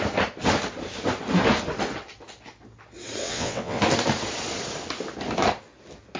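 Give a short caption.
Packaged grocery items being handled and sorted: crinkling plastic wrappers and light knocks of packages on a surface, in irregular small clicks and rustles.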